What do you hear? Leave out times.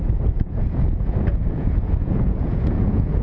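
Wind buffeting an action camera's microphone on a mountain bike riding fast downhill over grass, with steady tyre rumble and the bike clicking and rattling over bumps.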